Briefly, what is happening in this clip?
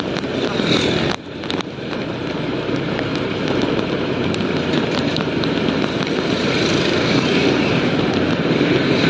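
Wind and road noise from a motorcycle ride on a wet road in drizzle, with rapid crackling on the microphone over a steady rush.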